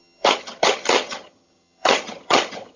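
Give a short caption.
Pistol shots fired in quick strings of two to eight, each string broken off abruptly by silence, about thirty shots in all, ending with a single shot.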